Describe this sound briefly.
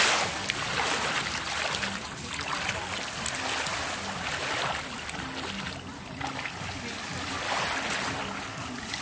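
Small Black Sea waves lapping and washing onto a sandy shore.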